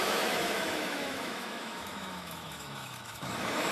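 Electric countertop blender running at speed, grinding dried Japanese chili pod shells and uda seeds into spice powder. Its motor pitch and level sag gradually, then pick back up about three and a half seconds in.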